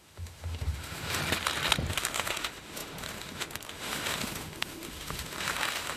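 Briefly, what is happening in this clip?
Dry leaf litter rustling and crinkling faintly as a hand reaches in to pick a wintergreen berry, in two spells.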